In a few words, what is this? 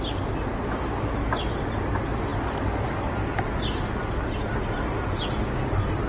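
bird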